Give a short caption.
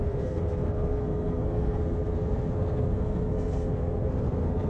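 Motorcycle engine running at high revs at highway speed, a steady drone with heavy wind rush on the microphone.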